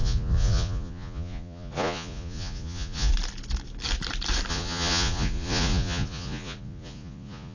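Foil wrapper of a basketball trading-card pack being torn open and crinkled by hand: a run of quick rips and crackles, busiest in the middle, dying down near the end.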